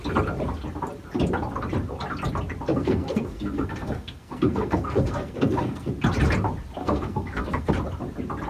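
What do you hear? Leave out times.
Water lapping and slapping against the hull of a small boat, with irregular knocks.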